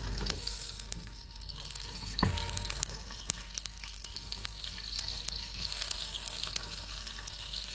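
Sliced onions frying in hot groundnut oil: a steady sizzle with frequent small pops and crackles, and one knock about two seconds in.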